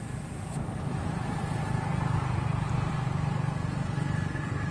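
A motor vehicle's engine running close by, a steady low hum that grows louder through the middle and eases off near the end, as if it is passing.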